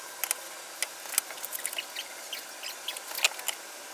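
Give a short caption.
Wood and tools being handled by hand: irregular light clicks, taps and knocks of boards, a track-saw rail and clamps being moved and set.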